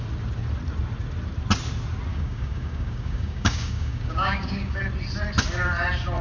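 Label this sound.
vintage engine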